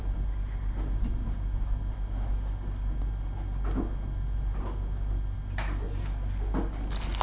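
A few faint taps and rustles of small items being handled on a tabletop, over a steady low hum.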